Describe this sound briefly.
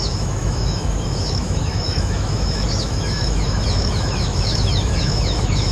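Forest ambience: small birds chirping here and there over a steady high insect hum and a steady low background noise.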